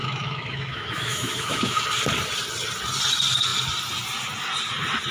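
Steady mechanical hum with a thin whine, a sharp knock about two and a half seconds in, and a cloth rubbing over a car's door frame and seat near the middle.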